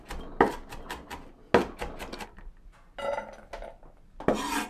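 A chef's knife chopping garlic on a wooden cutting board, a string of irregular sharp knocks. About three seconds in, the blade strikes the metal bowl with a brief ring, then scrapes the chopped garlic off into it near the end.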